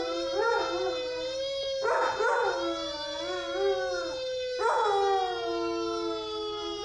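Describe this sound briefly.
Lab/Chow mix dog howling.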